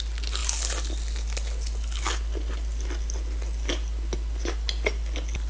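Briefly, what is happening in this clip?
Close-miked crunchy bites and chewing of breaded fried chicken fingers, sharp irregular crunches mixed with wet mouth sounds.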